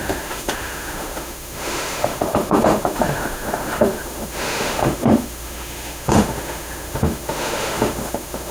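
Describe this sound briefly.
Handling noises: scattered small knocks, clicks and rustles of things being moved about.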